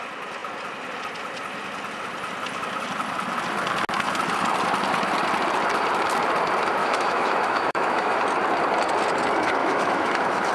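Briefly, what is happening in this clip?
Miniature steam locomotive running along its track hauling riders and wagons.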